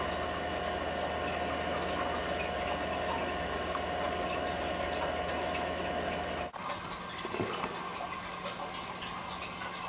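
Steady trickling, water-like noise with faint drips, under a low steady hum that cuts off abruptly about two-thirds of the way through.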